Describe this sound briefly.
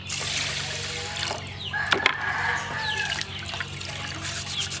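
Chickens clucking in the background, with many short high chirps.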